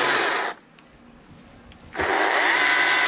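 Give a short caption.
Stihl chainsaw running at high speed while the tip of its bar cuts straight lines about a quarter inch deep into a thin board.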